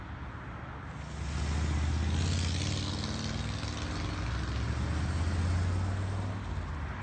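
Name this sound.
car engine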